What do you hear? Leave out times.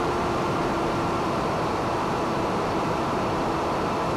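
Electric brushless motor and pusher propeller of a Multiplex FunJet RC plane on a 6S battery, heard from its onboard camera as a steady high whine under a heavy rush of air over the microphone.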